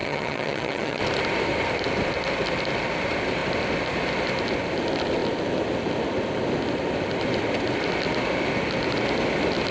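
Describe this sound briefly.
Steady rush of wind and road noise heard from a camera mounted on a moving motorcycle, with the motorcycle's engine running beneath it.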